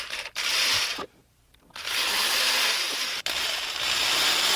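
Small hand-held rotary tool running with a fine drill bit, drilling tiny holes into a small wooden lure: a steady high whirring hiss. It breaks off abruptly a few times, with a short dead silence about one and a half seconds in.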